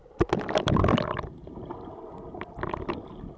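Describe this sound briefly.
Muffled gurgling and sloshing of water heard by a camera held at and below the sea surface while snorkeling.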